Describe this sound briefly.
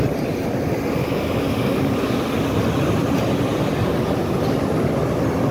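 Steady droning ambience of a large, crowded indoor prayer hall: fan and ventilation hum under the background movement of many people.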